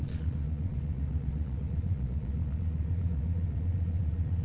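A 2004 Chevrolet Silverado 1500's engine idling steadily just after a cold start, heard from inside the cab, with very little lifter noise, just a little bit.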